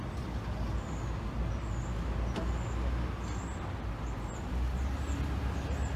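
Low traffic rumble on a residential street, swelling as a van drives past near the end, with short high bird chirps over it.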